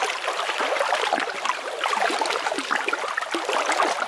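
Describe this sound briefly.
Small wavelets lapping at the water's surface: a steady, fine patter of little splashes and gurgles.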